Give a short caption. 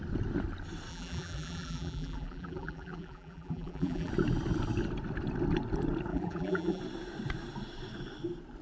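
Scuba diver breathing through a regulator underwater.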